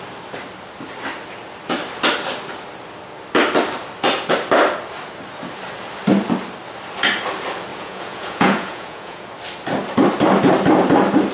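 Wooden bee package being knocked and shaken over an open hive to dump the bees in: irregular sharp wooden knocks, with a rapid run of them near the end.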